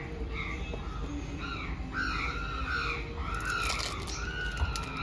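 Birds calling over and over, short rising-and-falling calls overlapping one another, with a couple of light knocks about three and a half and four and a half seconds in.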